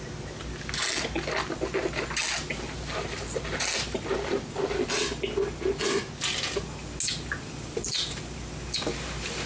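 A taster slurping white wine, drawing air through a mouthful of it, with wet swishing in the mouth. There are about eight short slurps, roughly one a second.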